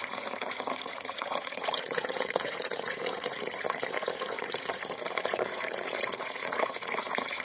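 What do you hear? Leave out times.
Coffee pouring in a thin, unbroken stream into a porcelain cup: a steady splashing trickle of liquid into liquid.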